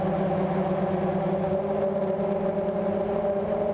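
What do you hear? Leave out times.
DJI Phantom quadcopter's four motors and propellers buzzing steadily in flight, heard through the camera mounted on the drone; the pitch wavers slightly as the motors adjust their speed.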